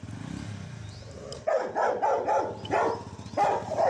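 Rottweiler growling low for about a second and a half, then barking in a quick string of six or seven sharp barks, an aggressive warning at a cobra.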